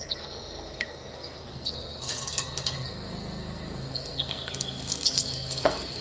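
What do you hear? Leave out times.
Light knocks of peeled potatoes being set down on a wooden board.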